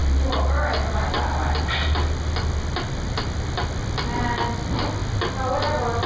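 Pendulum mantle clock ticking steadily and faintly, about two and a half ticks a second.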